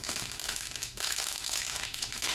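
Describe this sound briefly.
Foil wrapper of a Panini NBA Hoops trading card pack being torn open and crinkled by hand. A few light handling clicks come first.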